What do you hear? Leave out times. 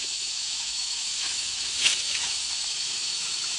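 Hand sickles cutting through ripe rice stalks: brief crisp cuts and rustles at irregular intervals.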